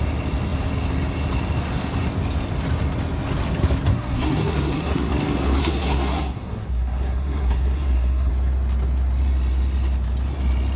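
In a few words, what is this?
truck engine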